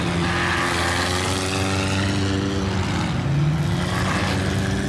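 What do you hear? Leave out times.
Engine of a lifted mud bog truck on large tractor tires revving hard as it churns through a mud pit, its pitch rising and falling in repeated surges with the throttle.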